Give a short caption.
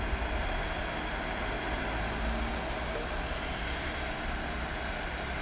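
Steady, even airy hiss of a hot air rework gun's blower on low airflow, blowing hot air onto a circuit board to melt and reflow solder paste.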